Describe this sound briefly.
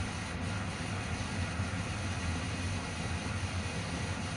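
Water spraying into the drum of a Samsung front-loading washing machine as it fills, a steady rush over a low hum.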